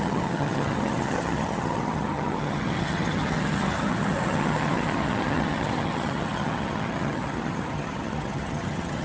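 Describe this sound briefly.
City street traffic noise: a steady wash of passing cars and other vehicles.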